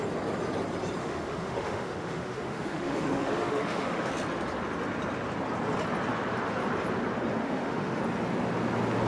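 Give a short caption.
Loud, steady roar of vehicle noise.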